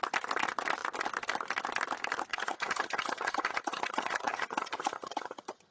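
A gathering of people applauding: dense clapping that begins right away and dies out near the end.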